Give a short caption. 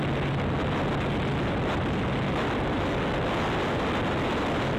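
Model airplane's propeller and motor running in flight, heard from a camera on the airframe as a loud steady rush of air and buzz.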